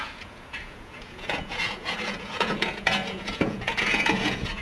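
Torn-off metal fan blades of an air-conditioner condenser being worked loose by hand, scraping and rubbing in a run of short, irregular strokes. The blades have sheared off their rivets and are jammed in the fan.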